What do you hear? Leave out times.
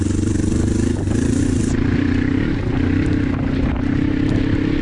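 Kawasaki KLE500 parallel-twin engine running under load on a ridden dual-sport motorcycle.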